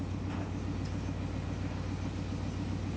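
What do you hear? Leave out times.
A 350 V8 crate engine idling, heard through headers and a dual exhaust with glass-pack mufflers, with a low, steady note that has a real nice sound to it. The idle pitch rises slightly a couple of times.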